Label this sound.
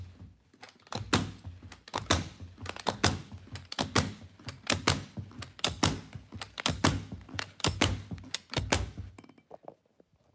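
knee kicker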